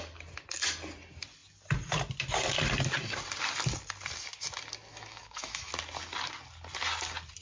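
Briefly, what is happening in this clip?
Adhesive tape being pulled and torn from a small handheld tape dispenser in irregular rips, with crinkling and clicks as the dispenser and package are handled.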